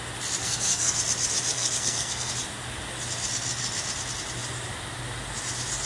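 Insects buzzing in high, rasping, pulsing bursts: one long burst of about two seconds starting about half a second in, then several shorter ones.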